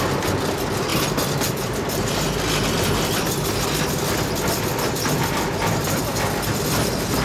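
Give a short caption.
A 15-inch-gauge miniature park train rolling along its track, heard from aboard: a steady running noise of the cars' wheels on the rails.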